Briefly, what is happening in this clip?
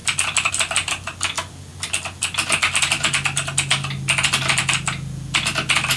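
Typing on a computer keyboard in several bursts of quick keystrokes, with short pauses between them.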